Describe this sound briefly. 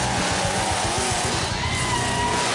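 Engines of several demolition derby trucks revving hard over a continuous low rumble, their pitches rising and falling as they push and spin.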